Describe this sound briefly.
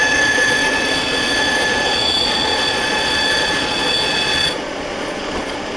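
Bandsaw with its dust extraction running, a steady machine whine, while a thin sheet is fed through the blade.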